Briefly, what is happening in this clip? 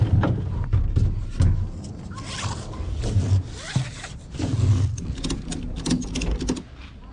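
A run of irregular thuds, knocks and scrapes.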